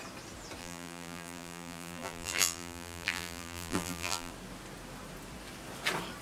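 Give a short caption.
Scattered wooden knocks and clatters of split pine firewood and kindling being handled at a wood fire.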